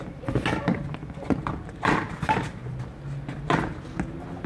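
Badminton rackets striking a shuttlecock during a rally: four sharp, crisp hits over the last three seconds, the loudest near the end.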